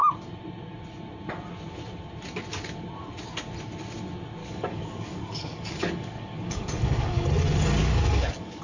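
Zebra dove (perkutut) cooing: a short run of quick staccato notes right at the start and again near the end. Between them a passing vehicle's engine rumble swells for a couple of seconds and stops just before the second coo.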